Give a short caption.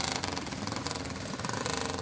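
Several racing lawn mower engines running together at a steady idle on the starting grid.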